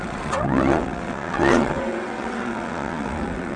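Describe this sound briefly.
Supercharged GM L83 5.3 Gen V V8, fitted with an LT4 supercharger, firing up and settling into idle.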